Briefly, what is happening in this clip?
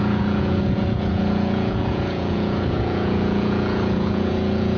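A steady mechanical drone with a low hum, running at an even level throughout.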